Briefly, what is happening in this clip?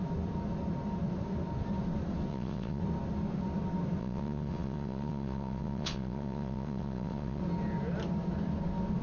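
Airbus A220 flight simulator's sound system playing steady simulated engine and airflow rumble during the takeoff climb.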